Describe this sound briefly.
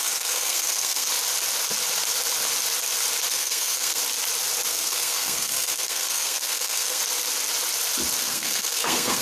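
Beef and bacon patties sizzling in hot fat in an electric frying pan: a steady crackling hiss.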